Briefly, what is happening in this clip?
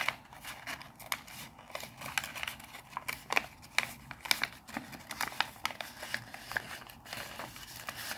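Paper being folded and creased by hand for origami: an irregular run of crinkles and sharp crackling ticks as the folds are worked and pressed down.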